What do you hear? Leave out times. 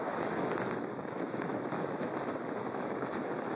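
Wind rushing over the microphone of a moving scooter, a steady rough noise.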